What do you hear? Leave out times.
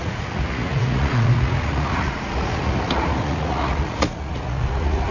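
Steady traffic and garage background noise, with a few sharp clicks as a plastic pry tool works the Audi A4's door-panel trim loose.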